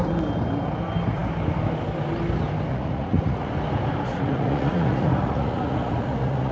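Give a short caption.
Steady low mechanical drone of a running motor.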